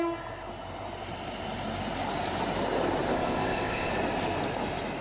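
Horn of a CSM 922 diesel track-tamping machine sounding one steady note, cutting off a little under half a second in. Then the machine's diesel engine and its wheels on the rails grow louder as it passes close by, fading near the end.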